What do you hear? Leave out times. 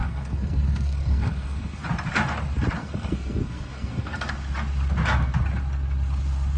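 L&T-Komatsu PC200 hydraulic excavator's diesel engine running steadily, swelling under load a few times as the bucket digs into a rocky earth bank. Short scrapes and rattles of rock and soil against the bucket come through at intervals.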